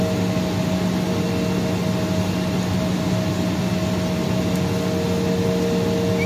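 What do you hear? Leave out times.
Cabin sound of an Embraer E-175 jet taxiing, its two GE CF34 turbofans running at low taxi power: a steady hum with several held tones.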